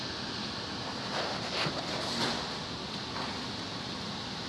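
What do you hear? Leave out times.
A steady hiss of background noise, broken by a few brief knocks and clicks and two short drop-outs.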